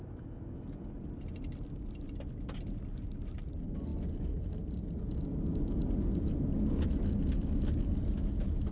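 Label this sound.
rumble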